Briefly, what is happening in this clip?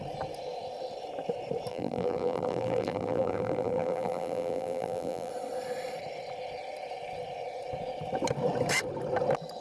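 Underwater sound picked up by a camera's microphone.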